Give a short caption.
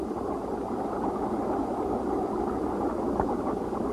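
A boat engine runs steadily.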